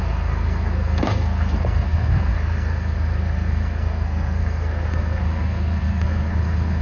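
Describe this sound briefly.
The 1979 Mercedes-Benz 300SD's 3.0-litre turbodiesel inline-five idling steadily with a low hum.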